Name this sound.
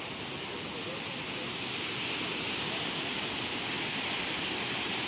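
floodwater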